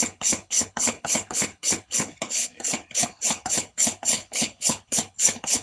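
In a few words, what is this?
wood scraper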